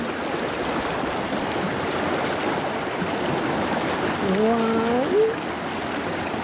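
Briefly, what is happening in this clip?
River water rushing steadily over rocks, a continuous hiss.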